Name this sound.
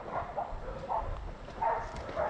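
dog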